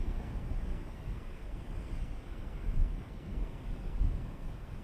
R. Direita, Angra do Heroísmo, Portugal - Vento na rua
O vento na rua